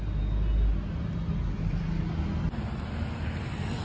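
Steady low rumble of motor vehicles and road traffic.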